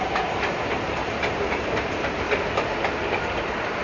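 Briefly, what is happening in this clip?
Escalator running.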